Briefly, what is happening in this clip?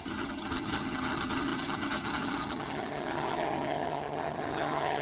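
Loud 410 sprint car V8 engines running in the pits.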